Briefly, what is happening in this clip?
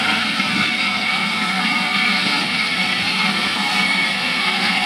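Steam locomotive running slowly tender-first with its train, a steady rushing hiss.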